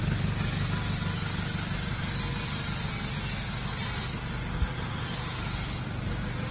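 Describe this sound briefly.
Nissan Navara's engine idling steadily through a straight full exhaust with no resonator, exiting from a short side-exit tip.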